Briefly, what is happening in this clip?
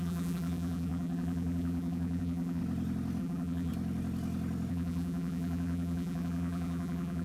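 2005 Toyota Prius's 1.5-litre four-cylinder petrol engine running loud through an exhaust left open where the catalytic converter has been cut out, heard from inside the cabin while driving.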